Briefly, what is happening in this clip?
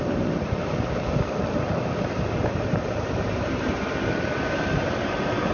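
Small motorcycle engines running at riding speed, their pitch slowly rising and falling with the throttle, over a steady rumble of road and wind noise.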